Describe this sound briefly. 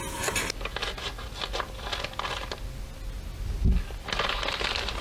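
Paper utensil wrapper being handled and crinkled, in three long spells of rustling with short pauses between them and a few soft thumps against the table.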